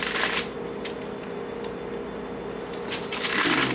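Wax paper crinkling and rustling as no-bake cookies are peeled off it and lifted, in two spells: a short one at the start and a longer, louder one from about two and a half seconds in.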